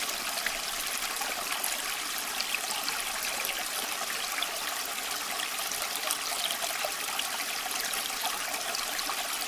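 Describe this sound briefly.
Water trickling steadily down the ribbed face of a homemade tabletop fountain into its pebble-filled basin.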